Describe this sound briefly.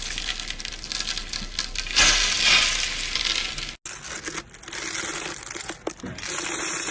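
A bundle of dry spaghetti twisted and crushed between the hands.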